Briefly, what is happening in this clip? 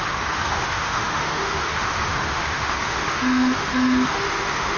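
Shallow stream flowing over stones, a steady low water noise.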